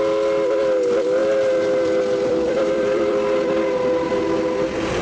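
Steam locomotive's chime whistle blowing one long blast, several notes sounding together as a chord, wavering briefly about a second in and cutting off near the end, over the rumble of the passing train.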